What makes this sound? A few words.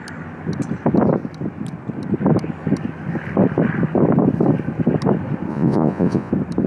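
wind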